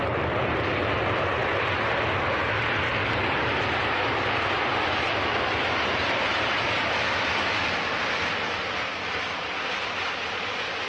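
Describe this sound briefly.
Airbus A380's four Rolls-Royce Trent 900 turbofans making a steady rushing jet noise as the airliner rolls out just after touchdown.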